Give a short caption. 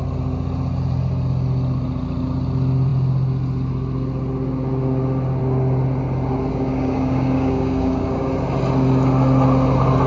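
Grasshopper zero-turn mower's engine and cutting deck running steadily at a constant pitch while it mows and mulches dry leaves.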